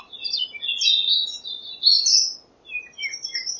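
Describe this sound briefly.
Birds chirping and singing in quick, varied phrases of high chirps and trills.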